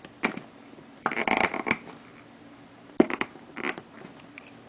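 A hand-held ink stamp pressed and set down on paper: a few short taps and knocks, with a longer scuffing sound about a second in.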